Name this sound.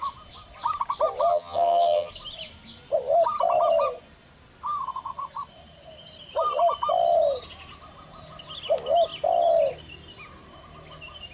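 dove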